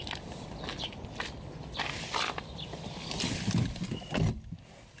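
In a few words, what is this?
engine starter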